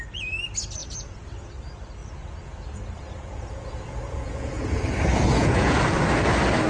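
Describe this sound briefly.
An electric passenger train passes over a level crossing.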